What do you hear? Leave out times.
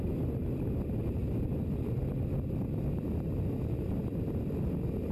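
Race powerboat running steadily at speed, its engine noise mixed with wind rush over the bow-mounted microphone in one loud, unbroken rumble.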